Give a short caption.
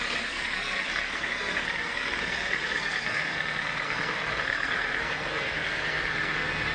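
Band sawmill blade cutting lengthwise through a large block of teak, a steady machine whine with a strong high hiss.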